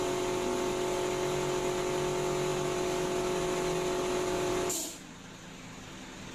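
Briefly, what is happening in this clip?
An engine running steadily: a loud, even hum with several held tones.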